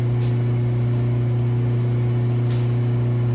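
A steady, even low hum from a running electric motor or fan, unchanging throughout, with a few faint soft sounds of oil being poured from a jug into the engine.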